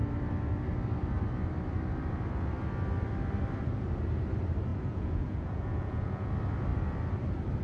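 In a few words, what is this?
car engine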